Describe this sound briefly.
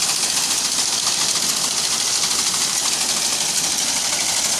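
Fiat tractor's diesel engine running while its front-mounted reaper cuts standing wheat.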